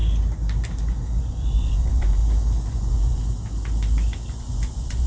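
Sandhill cranes' bills tapping on concrete as they peck up corn kernels: irregular sharp clicks, coming more often toward the end, over a low steady rumble.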